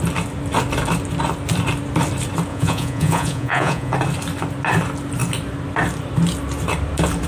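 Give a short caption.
Stone pestle grinding sambal in a stone mortar (ulekan and cobek): wet scraping and crushing with irregular sharp knocks of stone on stone.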